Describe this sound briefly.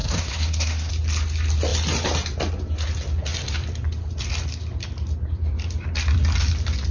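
Small dog (a dachshund) grabbing, shaking and chewing a plush toy, heard as irregular rustling, crinkly bursts.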